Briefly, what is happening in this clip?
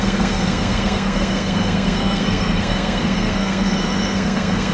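Steady mechanical drone with a strong low hum and faint high whines.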